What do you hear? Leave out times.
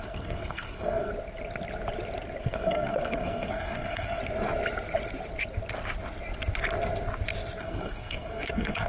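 Muffled underwater sound picked up through a GoPro HD Hero's waterproof housing during a free dive: a steady hum with scattered sharp clicks.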